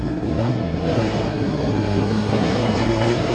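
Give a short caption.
Dirt-track Sportsman race car's V8 engine at racing speed, heard from inside the cockpit. Its revs dip and climb back several times as it lifts and gets back on the throttle.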